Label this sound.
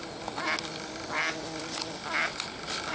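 duck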